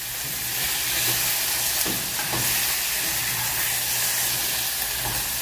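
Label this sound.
frying pan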